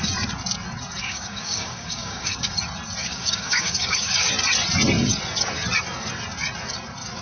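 Two puppies, one a pug, playing and scuffling, with light jingling and many small clicks, and a brief low sound about four and a half seconds in.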